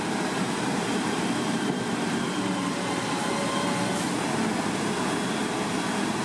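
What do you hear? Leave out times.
Wayne Curbtender automated side-loader recycling truck running steadily, its hydraulics working the arm that holds a cart upturned over the hopper.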